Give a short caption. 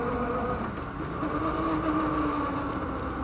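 Railway level crossing just after a train has passed, the half-barrier arms being raised by their drives: a steady mechanical hum with a few held tones that dip and climb slightly in pitch, slowly getting quieter.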